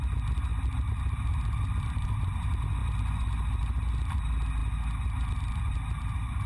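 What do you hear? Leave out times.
Motorcycle engine running at a steady cruise, under heavy low wind rumble on a camera mounted on the moving bike. A faint whine from the engine drifts slowly in pitch.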